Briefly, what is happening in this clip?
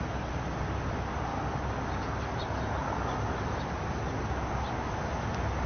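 Steady outdoor background noise during a held salute, with a few faint, brief high chirps scattered through.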